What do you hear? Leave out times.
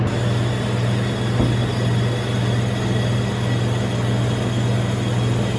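Steady low hum of a rolled-ice-cream machine's refrigerated cold plate running.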